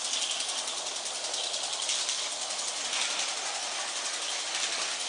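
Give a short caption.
Lego 12V model train running on its plastic track.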